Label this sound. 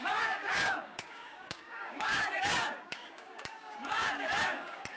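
crowd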